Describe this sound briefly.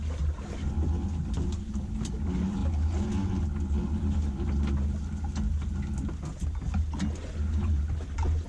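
A motor running with a steady low drone aboard a small fishing boat while a prawn trap line is hauled in, with scattered light knocks over it.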